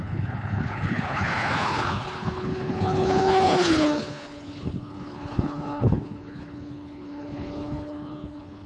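Vehicles passing at highway speed, the tyre and engine noise swelling and fading twice. As the second one goes by, about four seconds in, a whine drops in pitch, then holds and slowly fades. A short thump comes about six seconds in.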